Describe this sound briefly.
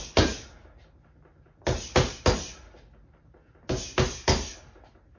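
A Quiet Punch doorway-mounted punching bag hit with four one-two-three combinations: jab, cross, lead hook.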